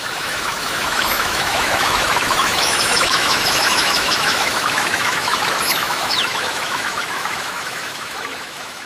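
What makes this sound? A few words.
water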